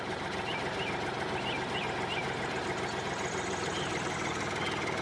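Tractor engine running steadily with a fast, even pulse, and a few short high chirps over it.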